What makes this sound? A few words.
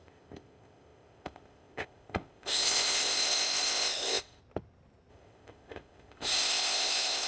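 cordless drill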